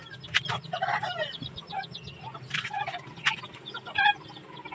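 Chickens clucking in short separate calls, the loudest near the end, with scattered sharp clicks.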